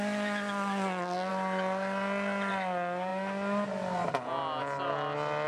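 A car engine revving hard and held at high revs for several seconds. The revs drop about three and a half seconds in with a sharp pop, climb again, then fall away near the end.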